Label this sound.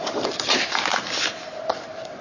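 magazine pages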